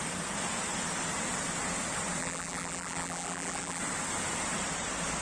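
Steady rushing noise of a stream of washed salt pouring from above onto a pile, with no break or change.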